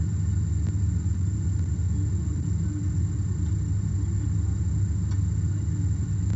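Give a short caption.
Steady low rumble with a thin, steady high-pitched whine over it, with no change throughout.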